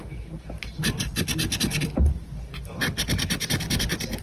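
Scratchcard being scraped with a small hand-held scratcher tool, the coating rasping off in quick strokes that come in several short bursts with pauses between them. A single louder knock comes about halfway through.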